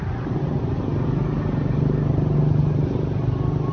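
An engine running with a low, steady hum that grows louder about one and a half seconds in and eases off slightly near the end.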